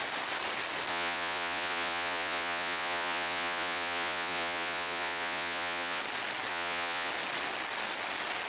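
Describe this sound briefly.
Heavy rain falling steadily as an even hiss, with no let-up.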